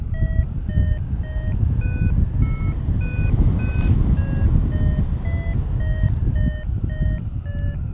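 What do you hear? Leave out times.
Paragliding variometer beeping its climb tone.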